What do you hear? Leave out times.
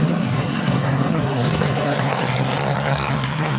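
Several small racing kart engines buzzing continuously around the track, their pitch rising and falling as they accelerate and lift off, over a steady low drone.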